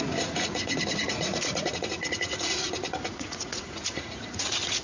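Stiff brush scrubbing the rough sandy inside of a freshly cast cement bowl in rapid scratchy strokes, thinning out after about three seconds.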